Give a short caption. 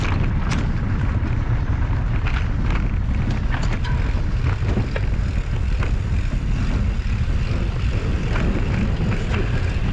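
Steady, loud wind rumble on the microphone of a camera carried on a moving mountain bike, with scattered clicks and rattles from the bike or trail.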